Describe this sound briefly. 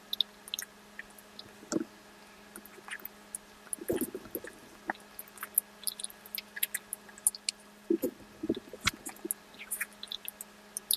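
Close-miked mouth sounds of eating ice cream: scattered wet clicks and smacks throughout.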